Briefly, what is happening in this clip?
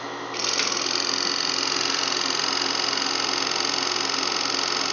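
Bell & Howell Autoload 8mm projector running without film, its mechanism clattering steadily.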